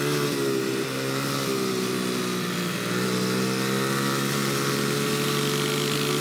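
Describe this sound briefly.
Dirt bike engine heard from on the bike while riding.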